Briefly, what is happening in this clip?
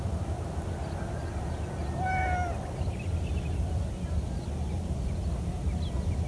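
Cats meowing faintly a few times at intervals over a steady low outdoor rumble.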